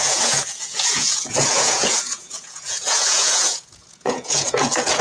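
Tissue paper and packaging rustling and crinkling as it is handled, in several uneven bursts.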